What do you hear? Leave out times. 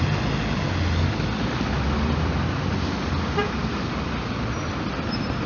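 Road traffic around a bus station.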